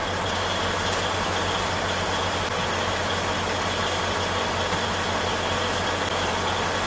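Heavy diesel truck engine idling, heard from inside the cab: a steady low hum.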